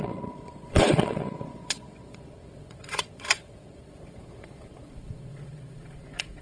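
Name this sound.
rifle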